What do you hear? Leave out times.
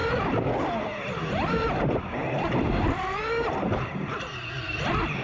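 Electric motors and propellers of a 6S FPV freestyle quadcopter (Armattan Marmotte with T-Motor F60 Pro II motors), heard from the onboard camera. The whine swoops up and down in pitch again and again as the throttle is punched and cut through tricks, over a rough rush of prop wash and wind.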